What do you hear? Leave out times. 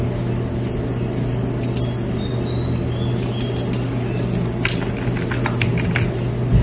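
Computer keyboard keystrokes while a line of code is edited: a few scattered key clicks.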